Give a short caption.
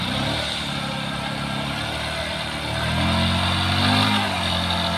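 TVS Apache RTR's single-cylinder engine revving hard, rising and falling back several times, while the stationary bike's rear tyre spins in loose sand.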